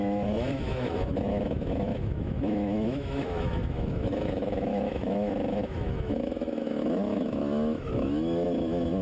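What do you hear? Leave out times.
1987 Honda CR125's two-stroke single-cylinder engine revving hard, its pitch climbing and dropping again and again with throttle and gear changes. Heard from a helmet camera, with wind rush.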